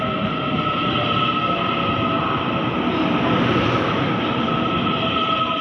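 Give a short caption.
Taiwan Railway TEMU2000 Puyuma tilting electric multiple unit running through a station at speed: a continuous loud rumble of wheels on rail as the cars stream past, with a steady high-pitched tone held over it.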